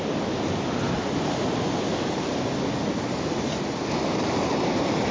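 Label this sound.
ocean surf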